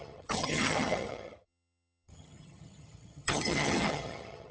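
Three semi-automatic pistol shots, about half a second in, about three and a half seconds in, and right at the end, each followed by about a second of echoing ring.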